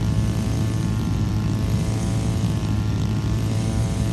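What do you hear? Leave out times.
Brush cutter's small engine running steadily while cutting grass, its pitch dipping and recovering a few times as the load on the cutter changes.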